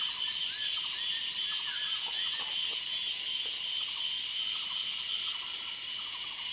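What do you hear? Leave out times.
Forest insect chorus: a steady, shrill, high buzzing that continues without a break, with many short chirping calls scattered underneath it.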